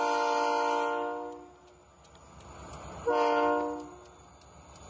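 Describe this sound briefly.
Diesel locomotive air horn sounding a chord of several notes.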